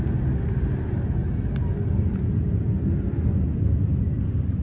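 Steady low outdoor rumble, with a constant high-pitched insect drone above it and a single faint click about two seconds in.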